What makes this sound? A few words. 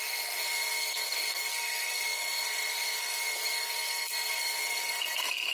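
TIG welder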